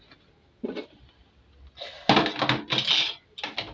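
Aluminium pot lid clattering as it is lifted off a pot of just-boiled herbal brew and set down on the counter. There is a small knock about a second in, then a longer run of metallic clatter in the second half.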